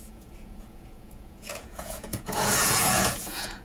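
Sliding paper trimmer's blade drawn along, slicing through a sheet of 200 gsm card: one rasping cut lasting about a second, starting a little past halfway.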